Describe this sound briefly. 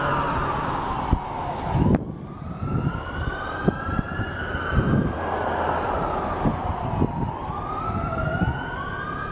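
Emergency vehicle siren starting up with a sharp rise.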